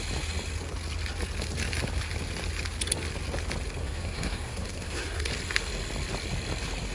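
Outdoor ambience: a steady low rumble with a few light, irregular crackles and clicks.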